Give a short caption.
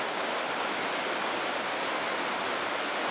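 Whitewater of a river rapid rushing steadily, an even, unbroken water noise.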